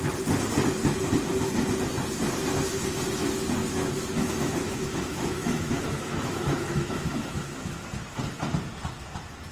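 Tobu 20050 series electric train accelerating out of the station past the platform: cars rolling by with wheels clattering over rail joints and a steady hum, fading in the last few seconds as the end of the train draws away.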